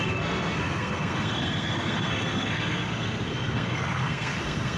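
A steady, distant engine drone.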